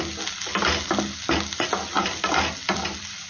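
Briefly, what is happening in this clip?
Wooden spatula stirring and scraping sliced onions, green chillies and curry leaves around a nonstick pan, knocking against the pan, over a steady sizzle of frying in ghee.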